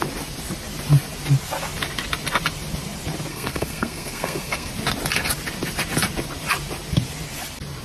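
Scattered light clicks, taps and rustling from hands fitting a car seat cover: a plastic trim tool tucks the cover's edge into the seat and a plastic clip is handled under the seat. A few louder knocks stand out among the small clicks.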